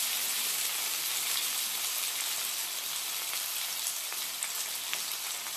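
Ribeye steak, lobster tail and fried rice sizzling steadily on a hot griddle, with a few faint light clicks.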